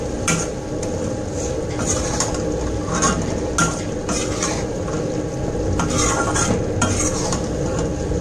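Steel ladle stirring mutton chops in thick masala in an iron kadai, scraping and knocking irregularly against the pan, with a faint sizzle of the masala cooking underneath.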